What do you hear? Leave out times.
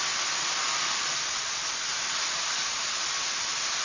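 Loud, steady hiss in a copper smelter's furnace area, where molten copper glows and spills at the furnace mouth.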